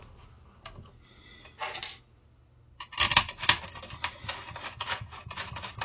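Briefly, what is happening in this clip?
Light metallic clicks and scrapes of bolts, lock washers and a steel bracket being worked by hand against a metal antenna backing plate, as the bolts are turned hand tight.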